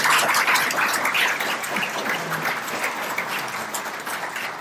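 Audience applauding, the clapping loudest at first and gradually dying down.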